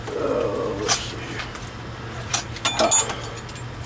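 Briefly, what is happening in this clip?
Hand-held shop items being handled and set down while rummaging for a tool: scattered clicks and knocks.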